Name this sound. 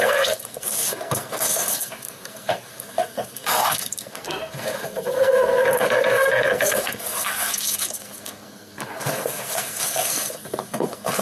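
syringe pump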